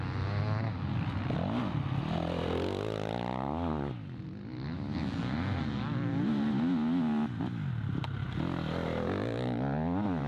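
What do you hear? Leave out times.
Enduro dirt bikes revving hard on a climb, the engine note rising and falling again and again with throttle and gear changes, in several separate passes with brief drops in between.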